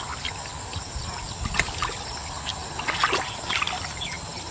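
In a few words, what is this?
water splashing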